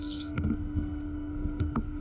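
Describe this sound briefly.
Fast-forwarded recording audio: high chirping squeaks in two stretches over a steady low tone.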